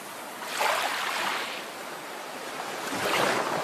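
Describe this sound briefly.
Ocean surf.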